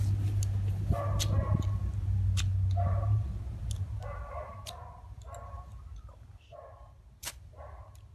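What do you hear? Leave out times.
Ferro rod (flint and steel) struck again and again with a steel striker to throw sparks onto tinder.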